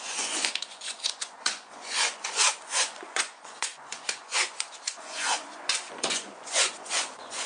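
Sanding block rubbing back and forth over a plastic headlight lens wet with lubricant, in rhythmic rasping strokes about two to three a second. This is the first, roughest-grit pass, taking the yellowed oxidation off the lens.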